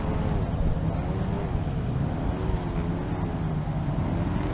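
Airboat engine and propeller running, its pitch drifting a little up and down.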